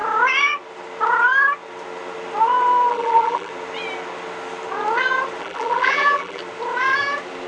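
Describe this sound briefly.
Recorded kitten mewing played through a phone's speaker.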